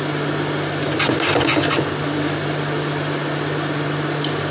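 A frying pan of dry spices shifted on a glass induction hob, giving a short rattle of metal clicks and clatter about a second in. A steady low hum of the switched-on hob runs underneath.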